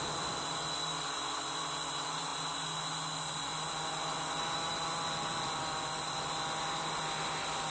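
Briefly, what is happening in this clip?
Walkera Voyager 3 quadcopter's motors and propellers in flight, heard from its onboard camera: a loud mechanical buzz with a constant high whine.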